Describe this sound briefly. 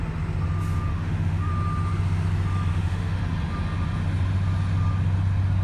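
Heavy diesel road-construction machinery, dump trucks and a cold-milling machine, running with a steady low rumble.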